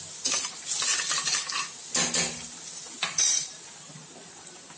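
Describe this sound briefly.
Steel ladle stirring and scraping a tempering of onions, mustard seeds and curry leaves frying in coconut oil in a pressure cooker, with the ladle clinking against the metal pot over a steady sizzle.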